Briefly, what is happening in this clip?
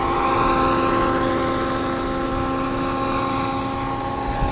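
Align T-Rex 500E electric RC helicopter in flight, heard faintly: a steady hum of several held tones from its motor and rotor.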